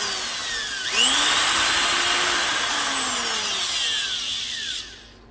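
High-speed rotary tool with a metal cutting wheel grinding the end of an RC boat flex cable to round it off and clean it up. The motor's whine climbs sharply about a second in, then winds down and stops shortly before the end.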